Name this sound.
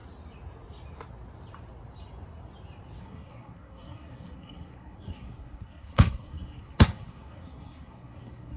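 basketball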